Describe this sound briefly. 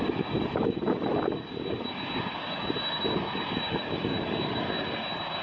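Boeing 767 jet airliner flying low overhead on approach with landing gear down.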